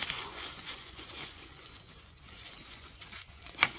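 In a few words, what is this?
corn stalk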